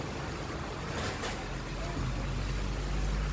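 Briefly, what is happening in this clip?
Vehicles driving through floodwater on a street, their engines humming as water sloshes around their wheels, over a steady wash of rain and water noise.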